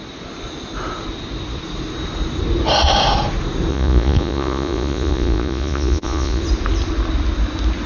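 A short, breathy exhale about three seconds in, then a sharp click a little over a second later, over a low steady rumble.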